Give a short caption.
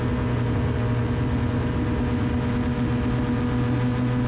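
Multirotor drone propellers humming at a steady pitch.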